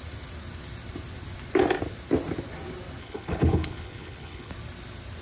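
A few knocks and clatters of kitchen utensils, three in all, the loudest about one and a half seconds in, over a faint steady background.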